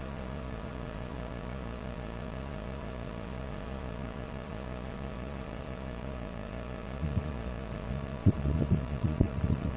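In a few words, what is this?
hum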